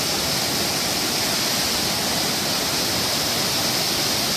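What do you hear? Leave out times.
Loud, steady rush of white water pouring over rock slabs in a river cascade.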